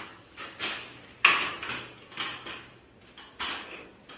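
Digitek camera tripod being handled and adjusted: a string of short clicks, knocks and scrapes from its legs and fittings, the loudest about one and a half seconds in.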